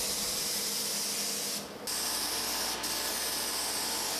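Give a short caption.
Paint spray gun laying down clear coat.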